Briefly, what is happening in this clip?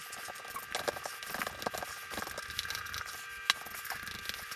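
Thick, peanut-butter-consistency patty of pollen substitute and sugar syrup being mixed and worked by hand.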